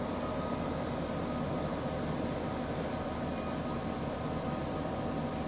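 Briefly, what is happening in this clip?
Liebherr LR11000 crawler crane's diesel engine running steadily, with a constant whine over the rumble.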